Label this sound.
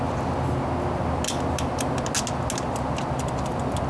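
hand tools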